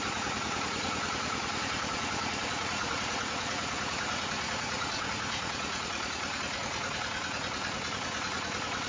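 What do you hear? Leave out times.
Sawmill bandsaw running while bayur timber is fed through it: a loud, steady machine drone with an even high whine.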